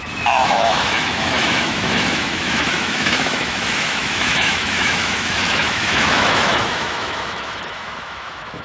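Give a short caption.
Locomotive-hauled express passenger train passing through the station at speed.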